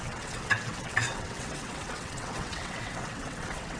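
Beet, tomato-paste and garlic zazharka for borscht stewing in a frying pan, with a faint steady sizzle and a couple of soft knocks about a second in.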